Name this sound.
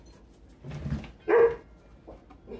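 dog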